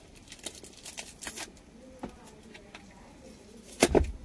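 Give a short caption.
Plastic packaging wrap crinkling and clicking as a wrapped roll of stickers is picked open by hand.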